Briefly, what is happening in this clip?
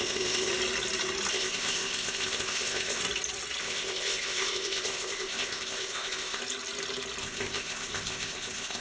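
Molten candle wax running from a wax melter's ball-valve spout into an aluminium pouring pitcher.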